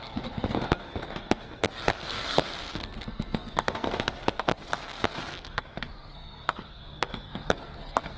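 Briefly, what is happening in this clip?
Fireworks going off in quick, irregular succession: many sharp bangs and crackles.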